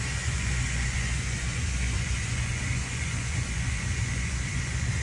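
Nitrogen tank blowing off: pressurised nitrogen gas venting through its pressure relief in a steady hiss with a whistling edge.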